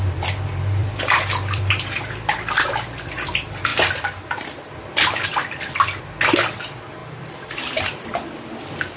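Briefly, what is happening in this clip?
Irregular wet splashes, scrapes and clicks as raw tilapia are handled and cleaned in water on a wet tiled surface.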